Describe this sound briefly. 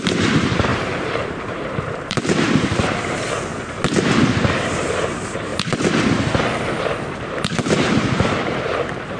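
Pangu Fireworks 'Vermillion Bird' firework cake firing shot after shot.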